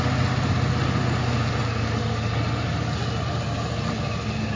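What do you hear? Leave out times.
Heavy sugarcane truck's diesel engine running steadily under load as it pulls away along a muddy track, growing gradually fainter.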